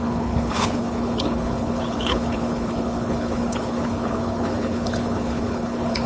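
Someone eating, with a few faint, scattered clicks of chewing and biting over a steady low hum.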